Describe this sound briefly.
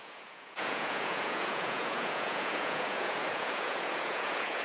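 Waterfall rushing over rocks.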